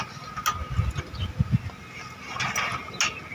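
Four sharp clicks and knocks spread through, with a few soft low thuds in between.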